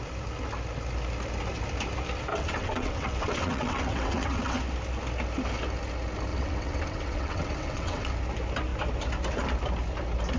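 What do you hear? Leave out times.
Heavy diesel earthmoving machinery running steadily.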